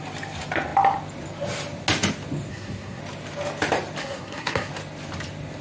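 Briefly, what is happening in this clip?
Kitchen dishes and utensils clinking and knocking as food is packed into containers: about a dozen short, irregular clatters over a faint steady hum.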